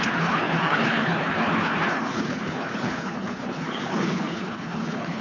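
Arena crowd noise at a basketball game: a steady din of many voices, louder for about the first two seconds, then settling to a lower, even hum.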